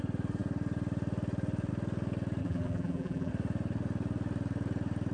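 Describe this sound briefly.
Motorcycle engine running steadily under way on a rough dirt track.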